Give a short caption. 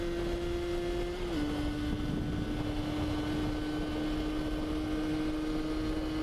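Rieju MRT 50's two-stroke single-cylinder engine, with its stock exhaust derestricted, running steadily under way as heard from the bike.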